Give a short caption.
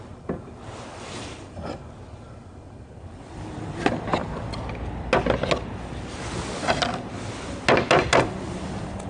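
Kitchenware handling on a wooden camp table: several sharp taps and clinks, one cluster fitting an egg being cracked into a clear plastic mixing bowl.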